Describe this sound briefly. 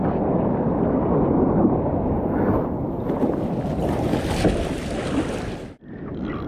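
Waves and whitewater rushing around a kayak paddled out through surf, heard muffled, with wind buffeting the microphone.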